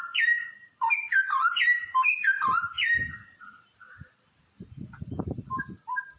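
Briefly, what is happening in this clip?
Straw-headed bulbul (cucak rowo) singing: three loud bouts of quick, bubbling whistled notes that jump up and down in pitch, with short pauses between them.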